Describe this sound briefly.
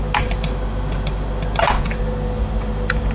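Scattered single clicks of computer keyboard keys and mouse buttons, a dozen or so at irregular intervals.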